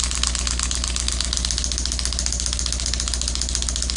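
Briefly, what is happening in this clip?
The 22 Five mechanical frog lure's stainless-steel spring mechanism ticking rapidly and evenly as it reels its line back into the nose and kicks the legs, like a wind-up toy.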